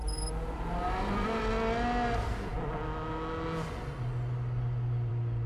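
Car engine of the Pogea Racing ARES002, a tuned Abarth 500 with a turbocharged four-cylinder, revving up. The pitch rises over the first couple of seconds, then settles to a lower steady note about four seconds in.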